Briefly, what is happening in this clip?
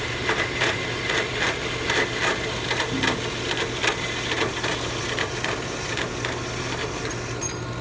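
Metal-cutting bandsaw running with a steady motor hum as its blade cuts through aluminum block.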